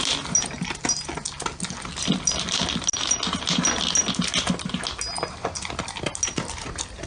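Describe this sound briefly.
A dog feeding from a Peck-O-Matic demand feeder.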